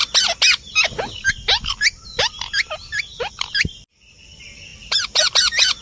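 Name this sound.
parakeet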